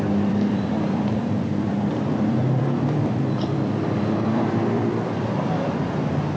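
A steady low rumble of background ambience with a few held low tones humming through it.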